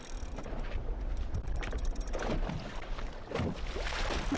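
Wind buffeting the microphone over water around a small boat, with irregular knocks and splashes.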